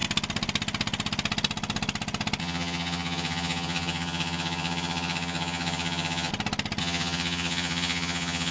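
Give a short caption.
The engine of a small wooden motorboat running steadily under way, a fast, even knocking chug with no change in speed.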